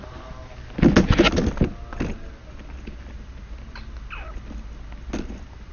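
Small plastic toy figurines clacking and knocking together as they are handled close to the microphone: a quick cluster of clacks about a second in, a single knock shortly after, and another near the end.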